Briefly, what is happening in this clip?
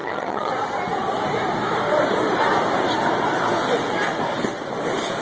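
Ice-rink ambience.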